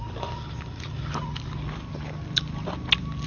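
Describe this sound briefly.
Biting raw purple corn kernels off the cob, close up: crisp crunches with chewing.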